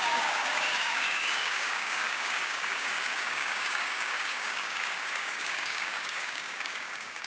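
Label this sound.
audience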